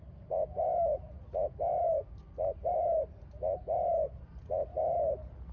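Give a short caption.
Spotted dove cooing.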